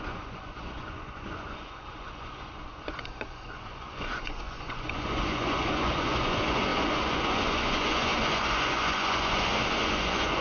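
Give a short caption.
Motorcycle on the move.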